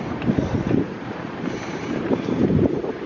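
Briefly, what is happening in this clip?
Wind buffeting a handheld camera's microphone in gusts.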